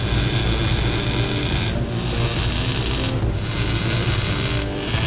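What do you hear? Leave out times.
MIG welder arc crackling and sizzling as it plug-welds a steel floor pan, in four runs with short breaks where the trigger is let off between welds.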